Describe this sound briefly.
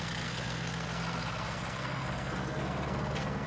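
An old farm loader's engine running at idle, growing gradually louder.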